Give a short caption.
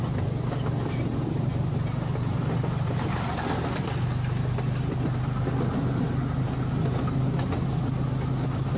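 Wulai's small narrow-gauge tourist train running steadily along its track, heard from aboard: a continuous low rumble and hum of the wheels and drive.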